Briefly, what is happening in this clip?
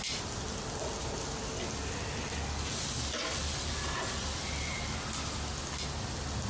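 Vegetables sizzling on a hot barbecue grill with a faint steady hiss, while metal tongs click and scrape against the grill as the pieces are turned and shifted.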